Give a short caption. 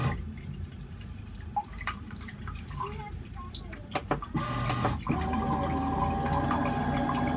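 Leftover wash water draining and dripping out of an LG Mini Turbo Wash demo washing machine through its front drain flap.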